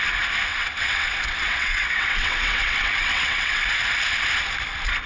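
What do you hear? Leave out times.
Skis sliding and turning on packed snow.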